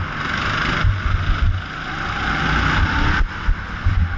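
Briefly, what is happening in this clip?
Rental go-kart running at speed as heard from onboard: a rough low rumble with uneven thumping, and a faint engine note that rises and falls through the corners.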